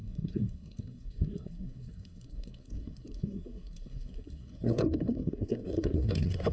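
Underwater sound heard through a diver's head-mounted camera: a muffled low rumble of moving water. About four and a half seconds in it gets louder, with gurgling and a dense crackle.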